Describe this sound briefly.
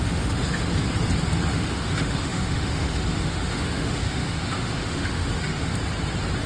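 Heavy rain and hail pouring down steadily, with scattered sharp ticks of hailstones striking hard surfaces.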